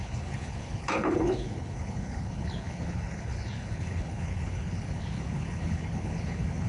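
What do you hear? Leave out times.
Small parts of a lawn mower's self-propel gear drive being handled during disassembly.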